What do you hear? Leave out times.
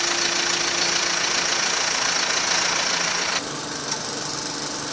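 Farm tractor's diesel engine running steadily, with a strong hiss over its hum.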